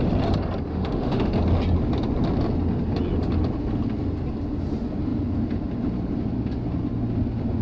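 Moving road vehicle heard from inside the cabin: a steady engine hum under road and tyre rumble, with a run of light clicks and rattles through the first few seconds.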